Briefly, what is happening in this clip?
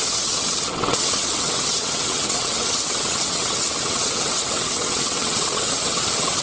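3M Performance HVLP spray gun hissing as it sprays a light tack coat of single-stage urethane paint in long passes, the air cutting off briefly a few times as the trigger is released between passes.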